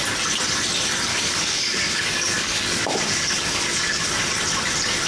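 Steady hiss of running or splashing water, with a small click about half a second in and a sharp knock a little over two and a half seconds in.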